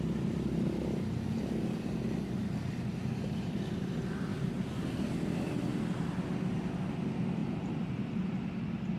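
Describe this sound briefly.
Jet engines of airliners at taxi power, a Boeing 777F's GE90 turbofans and an Airbus A320's, making a steady low rumble.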